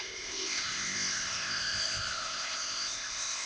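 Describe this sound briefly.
Electric motors of a Huina radio-controlled toy excavator whining, the pitch gliding up and down again and again as the boom, arm and bucket move through the dirt.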